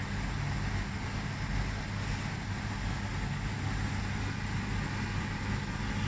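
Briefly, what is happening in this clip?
Steady low hum under an even hiss, typical of a large aquarium's running air pump and filtration.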